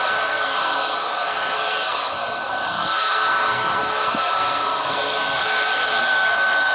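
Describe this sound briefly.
Boeing 737 MAX 8's CFM LEAP-1B turbofan engines running at taxi power: a steady jet whine with two high tones over a broad rush, gently swelling and fading as the airliner taxis.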